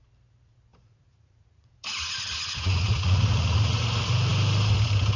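Yamaha WR450F's single-cylinder four-stroke engine starting about one and a half seconds in, then running loud and steady at idle, run briefly so fresh oil circulates through the oil filter after an oil change.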